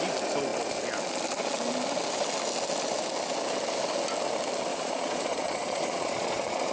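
Meat, tomatoes and peppers frying in oil in a pan on a gas canister camping stove: a steady sizzle over the burner's even rush, with a spoon stirring through the food.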